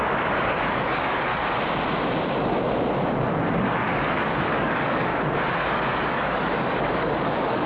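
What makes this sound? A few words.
ocean waves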